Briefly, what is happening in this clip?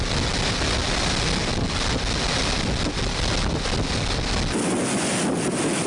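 Floodwater pouring down the spillway of Nagarjuna Sagar Dam from its raised crest gates: a loud, steady rush of water, with wind buffeting the microphone.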